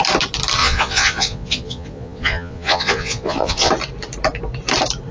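Plastic snack wrappers crinkling and rustling against each other in a cardboard box as hands dig through them: irregular quick crackles and clicks.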